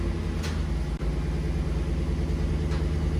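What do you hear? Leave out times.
Lexus GS F's 5.0-litre V8 cold-starting through its stock mufflers.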